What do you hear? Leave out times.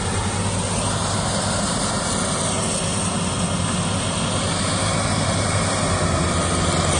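Tracked rice combine harvester working in the paddy: its diesel engine running steadily under load with the whirr of the cutting and threshing machinery.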